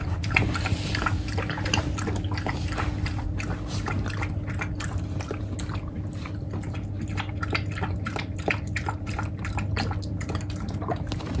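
A puppy eating from a small bowl hooked onto the crate wire: faint, irregular chewing and biting with many small clicks.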